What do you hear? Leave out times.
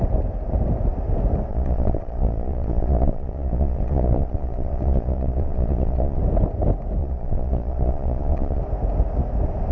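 Wind buffeting the microphone over the road noise of a flatbed tow truck driving at speed, a steady, rough rush heavy in the low end.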